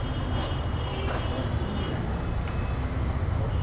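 Steady low rumble of busy street traffic, with a couple of light knocks of a butcher's knife on a wooden chopping block.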